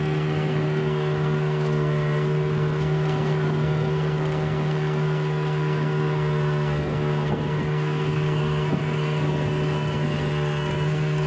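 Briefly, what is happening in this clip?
Small passenger boat's engine running steadily at cruising speed, heard from on board, with a constant low hum and overtones that do not change.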